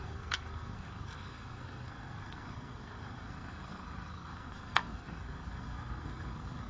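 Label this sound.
vehicle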